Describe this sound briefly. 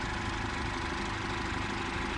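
Cummins ISF 2.8-litre turbocharged inline-four diesel idling steadily, heard up close in the open engine bay.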